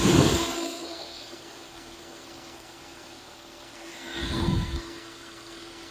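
Porsche 996 Carrera 4S flat-six engine idling steadily, heard close up in the engine bay, with no ticking: the engine runs strong. Two short louder surges of low noise, one at the start and one about four seconds in, stand out over the steady hum.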